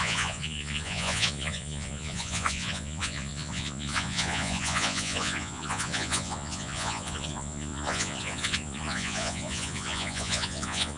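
Feet wading through shallow muddy water, splashing and sloshing irregularly over a steady low rumble.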